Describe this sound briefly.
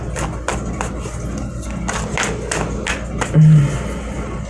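Tarot deck being shuffled overhand, packets of cards lifted and dropped between the hands: a run of light, irregular card taps and slaps.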